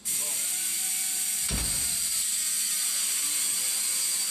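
A loud, steady hiss of workshop machinery starts suddenly a moment in and keeps going. Near two seconds in comes a single heavy metal clunk, the loudest sound.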